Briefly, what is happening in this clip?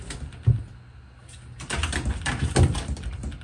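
Rabbit's feet scrabbling and hopping on a cardboard-lined wooden enclosure floor.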